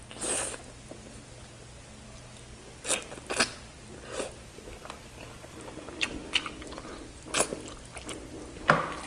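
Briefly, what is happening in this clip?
A man chewing and biting into saucy turmeric chicken, with wet mouth smacks and sharp clicks scattered through.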